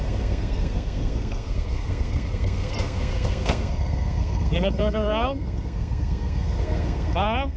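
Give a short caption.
Honda Africa Twin CRF1000L parallel-twin motorcycle riding at road speed.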